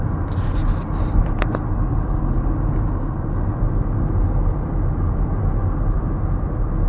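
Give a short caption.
Car driving at road speed, heard from inside the cabin: a steady low rumble of road and engine noise.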